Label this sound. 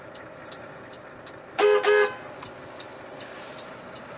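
vehicle horn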